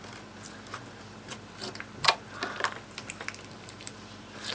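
Hands squishing and stretching glitter slime with small bits mixed in: faint, scattered wet clicks and squelches, the loudest a little past two seconds in.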